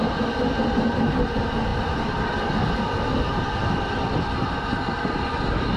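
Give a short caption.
Narrow-gauge steam locomotive standing at the platform, letting off a steady hiss of steam with several held tones in it over a low rumble.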